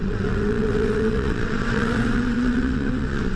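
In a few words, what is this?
car engine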